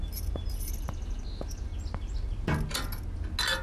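Soft footsteps about twice a second, then a few louder metallic clinks near the end as keys are worked in the lock of a steel safe.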